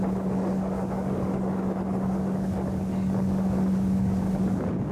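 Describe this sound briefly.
Small boat motor running with a steady, even hum as the boat moves across the water, with wind noise on the microphone.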